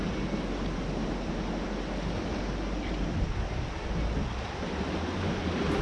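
Sea surf washing against the rocks, with wind rumbling on the microphone.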